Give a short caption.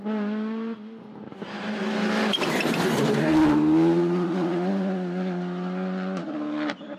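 Rally cars at full speed one after another in three passes, engines revving hard through the gears with the pitch climbing and dropping at each shift.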